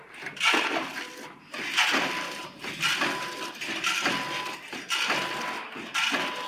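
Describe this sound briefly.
Vertical chain-bucket form-fill-seal packing machine running.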